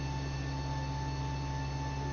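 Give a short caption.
Steady machine hum and whine made of several held tones.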